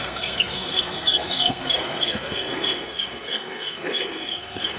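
A bird repeating short, falling chirps about three times a second, over a steady high-pitched insect drone.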